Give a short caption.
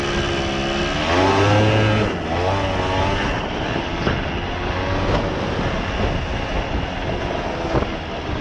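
Suzuki LT80 ATV's small two-stroke single-cylinder engine being ridden, revving up and down.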